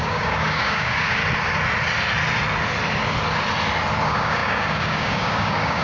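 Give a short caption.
Case IH combine running as it harvests soybeans: a steady engine hum under a rushing noise from the header and threshing, swelling and fading several times.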